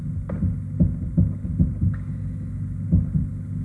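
Soft thumps, about six in irregular succession, from paging ahead through presentation slides on a computer, over a low steady electrical hum.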